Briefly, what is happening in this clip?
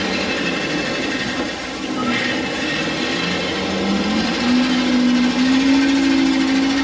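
Gravel spreader truck at work: its conveyor feeds gravel out of the hopper in a steady, dense stream of noise as the truck rolls slowly forward.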